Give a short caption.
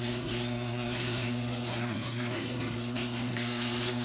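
Steady mechanical hum with a low drone and overtones, under a layer of fast light ticking.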